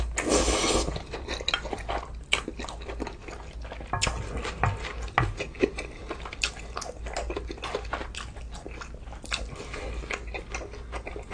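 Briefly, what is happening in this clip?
Close-miked eating sounds of a bulgogi hot pot with glass noodles.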